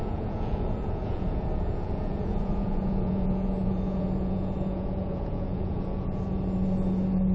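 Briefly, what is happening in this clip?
Milan Metro Line 5 train running, heard from inside the car: a loud, steady rumble with a motor whine.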